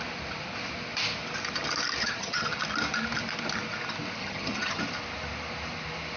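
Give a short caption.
A cat scrambling and pawing on the bedding of a wire cage.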